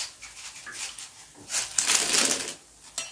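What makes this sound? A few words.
strainer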